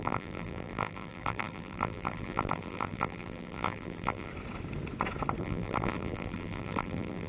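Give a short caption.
Mountain bike (a Mongoose XC Salvo Comp full-suspension) ridden over a bumpy dirt and grass trail.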